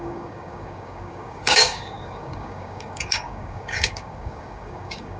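GEM .177 smoothbore spring-piston air rifle firing once, a sharp crack with a short ringing tone after it. A few smaller clicks follow as the barrel is broken open to cock it again.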